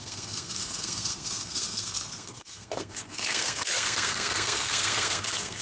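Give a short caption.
Fingers pressing and pulling a pink slime packed with foam beads, giving a dense crackling of tiny pops and sticky slime sounds.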